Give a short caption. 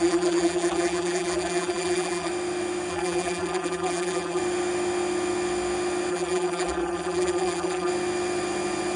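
Small benchtop metal lathe running at steady speed with a high, even motor whine while a very light finishing cut of about a hundredth of a millimetre is taken on a shaft.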